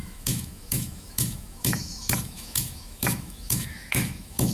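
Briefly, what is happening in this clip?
Stone pestle pounding garlic cloves in a stone mortar.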